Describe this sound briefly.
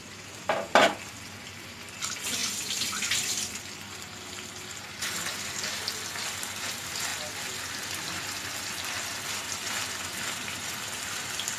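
Marinated paneer cubes sizzling and crackling in hot oil in a nonstick frying pan.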